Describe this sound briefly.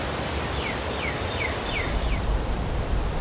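Outdoor countryside ambience.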